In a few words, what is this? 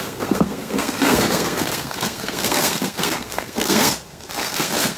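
plastic packaging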